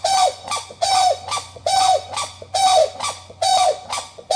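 An animal calling over and over, six short harsh calls about a second apart, each holding one pitch and dropping at its end.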